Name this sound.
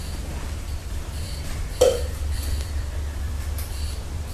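room tone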